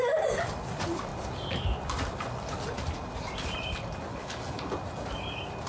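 A child's brief excited shout at the very start, then quiet outdoor background with a few short, high bird chirps spaced a second or two apart.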